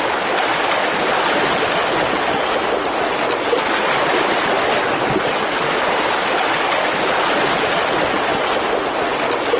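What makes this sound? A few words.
water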